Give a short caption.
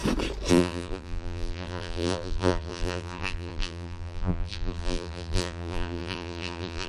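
Close-miked eating of braised pig tails: biting into the meat, tearing it apart and chewing, heard as a dense run of irregular clicks and crackles.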